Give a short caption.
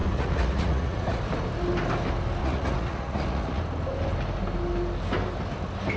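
Ballast hopper wagons rolling past, their wheels clacking over the rail joints in many irregular clicks. Under the clacking runs a low steady rumble from the pair of BB 69000 diesel-electric locomotives pushing in multiple at the rear.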